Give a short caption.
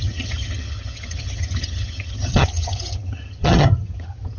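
Cling film crinkling as it is stretched over a plastic bowl.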